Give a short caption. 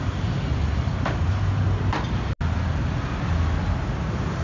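Steady low rumble of engines and street noise with scattered light clicks.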